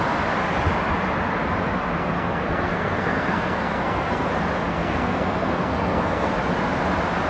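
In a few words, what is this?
diesel locomotive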